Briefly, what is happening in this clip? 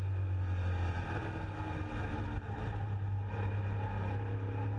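Street Stock race car's engine heard from inside the cockpit at racing speed. Its pitch climbs as it accelerates down each straightaway and drops as the car lifts for the turns, over and over.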